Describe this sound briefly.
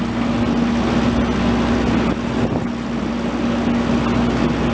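Engine of a small works locomotive running at a steady pitch as it moves a train of wagons loaded with rails along a light railway, with the rolling noise of the wagons on the track.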